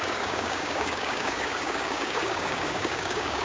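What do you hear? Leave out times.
Shallow rocky stream babbling and splashing over small stones and ledges, a steady rush of running water.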